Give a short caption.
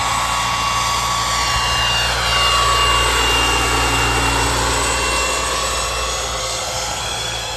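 Small kerosene turbine engine of a Whiplash 700 RC helicopter running with a steady high whine over the rush of its spinning rotor blades as the model lifts off and flies.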